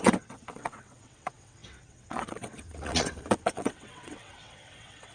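Handling noise from bench tools: a quick cluster of clicks and knocks just after the start, then a longer run of clatter from about two to four seconds in, as a soldering iron and tweezers are picked up and put down.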